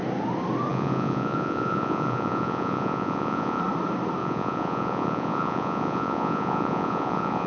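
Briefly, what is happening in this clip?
Fire apparatus siren on a wail.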